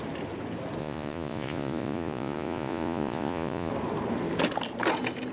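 E-bike rolling over pavement: a steady rolling noise with a faint hum that wavers in pitch, and two sharp knocks or rattles just past four seconds in, as over a bump or crack in the road.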